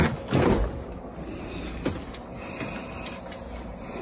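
Refrigerator door being handled: two soft thumps about half a second apart, the second louder, as the door is pulled open, then a faint click.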